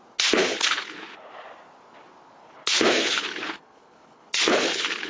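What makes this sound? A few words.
rifle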